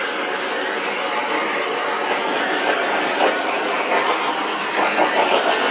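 Handheld butane torch burning with a steady hiss, passed over a freshly poured acrylic painting to pop air bubbles.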